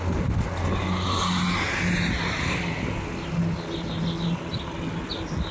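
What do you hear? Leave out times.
A car passes on the road alongside.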